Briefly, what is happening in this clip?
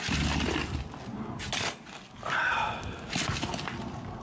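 Steel shovel blade stabbing and scraping into hard, gravelly soil while a trench is dug by hand: repeated irregular crunching strikes with stones and dirt scattering, and a couple of duller thuds.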